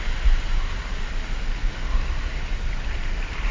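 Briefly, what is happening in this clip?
Wind rumbling and buffeting on the microphone over a faint steady hiss of sea ambience.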